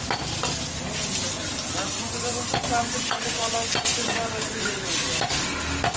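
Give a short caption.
Heavy butcher's cleaver chopping goat meat and bone on a wooden log chopping block: about nine sharp, irregularly spaced chops.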